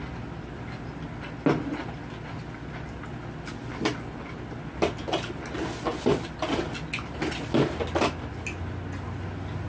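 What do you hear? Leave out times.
Scattered sharp clinks and knocks of a spoon against a bowl and the bowl set down on a table during eating.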